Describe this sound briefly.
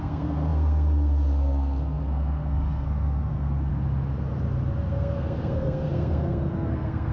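Highway traffic: a steady rush of passing cars and trucks.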